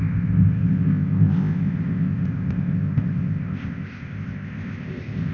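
A loud, steady low rumble with no clear pitch.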